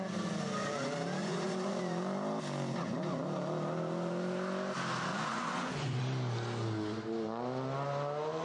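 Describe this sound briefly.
Rally car engines driven hard, revving up and dropping back again and again through gear changes and braking, with tyre squeal and skidding on the wet tarmac at times.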